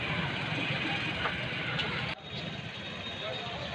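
Street ambience: a steady low rumble of vehicle engines mixed with faint voices. A little over two seconds in it breaks off abruptly at an edit cut, and the same kind of noise resumes slightly quieter.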